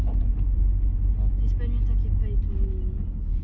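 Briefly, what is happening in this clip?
Car driving in town, heard from inside the cabin: a steady low rumble of engine and tyres on the road.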